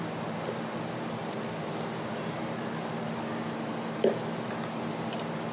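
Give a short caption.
French fries sizzling steadily as they deep-fry in a small pan of hot oil.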